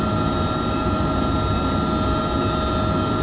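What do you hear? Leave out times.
High-speed otologic surgical drill running a 0.8 mm diamond burr with a steady whine as it grinds down the hydroxyapatite head of a titanium TORP prosthesis.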